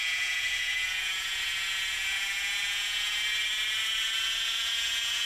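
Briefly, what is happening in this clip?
PM-25MV milling machine spindle running up from about 2000 toward 2500 RPM, a many-toned whine rising steadily in pitch. It runs quietly with no rattle from spindle play, the spindle and drive pulley locked together by a snug 3D-printed bushing.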